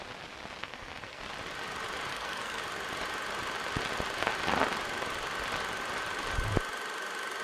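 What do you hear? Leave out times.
Hiss and crackle of an old film print's worn soundtrack, with a few sharp pops.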